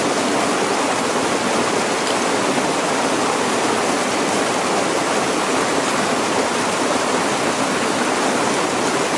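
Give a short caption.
Steady, even rush of a running stream.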